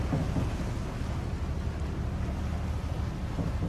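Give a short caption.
Choppy sea water washing against a boat and wind on the microphone, over a low steady drone.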